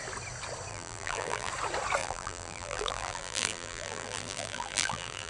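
Net being cut and handled: a few short, sharp snips or snaps spaced a second or more apart, over a soft background hiss.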